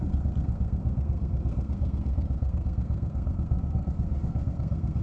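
Yamaha Road Star Warrior 1670 cc V-twin motorcycle engine running at low speed in traffic, a steady fast pulsing, heard from the rider's helmet.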